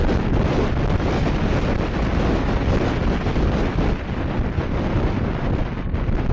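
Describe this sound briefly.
Loud, steady wind rushing over the microphone of a camera on a moving car, with the car's road noise beneath.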